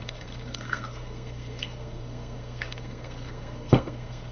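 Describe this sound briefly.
Mealtime eating sounds: chewing, and a metal fork clinking on a plate with a few sharp clinks.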